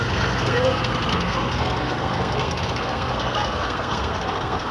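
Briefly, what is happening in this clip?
Several emergency-vehicle sirens wailing together, their pitches sweeping slowly up and down and overlapping.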